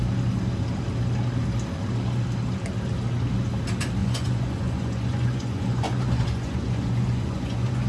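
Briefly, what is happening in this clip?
A steady low hum with a hiss over it, broken by a few short sharp clicks.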